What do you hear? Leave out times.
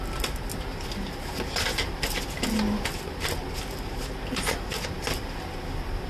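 Tarot cards being handled and laid down on a table: faint, scattered flicks and taps.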